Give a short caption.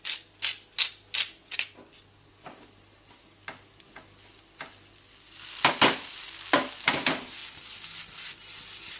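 Kimchi fried rice sizzling in a nonstick frying pan, the sizzle growing louder.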